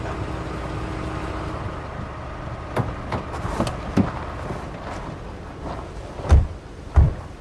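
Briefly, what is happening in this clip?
A few light clicks.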